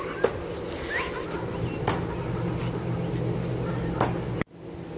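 Three throwing knives thrown no-spin striking a wooden target board, each a sharp thunk, one every couple of seconds, the last the loudest.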